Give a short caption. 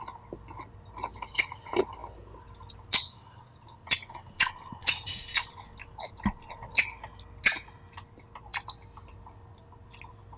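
A person eating close to the microphone: lettuce with grilled beef and raw vegetables, with crisp crunches and wet mouth clicks in an irregular run.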